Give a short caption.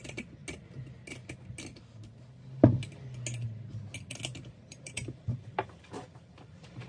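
Small metal clicks, taps and clinks of bolts and clamp plates being fitted and tightened by hand on a turbocharger's housings.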